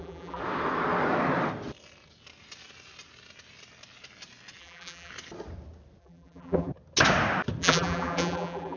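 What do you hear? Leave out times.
Pneumatic coil nailer firing nails through OSB subfloor sheathing into wooden I-joists, in sharp single shots.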